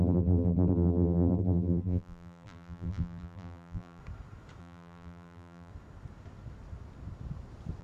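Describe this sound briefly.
Gusty wind buffeting the microphone, loud and uneven.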